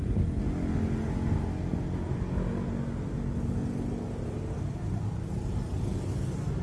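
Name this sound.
road traffic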